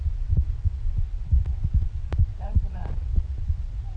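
Fingers rubbing and knocking on a phone's microphone: muffled, irregular low thumps and rumble that bury the sound around it, with faint voices underneath.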